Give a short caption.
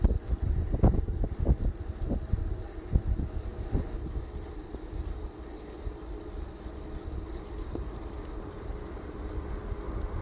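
Wind buffeting a bicycle-mounted action camera's microphone at road speed, over steady road noise. Motor traffic passes on the highway.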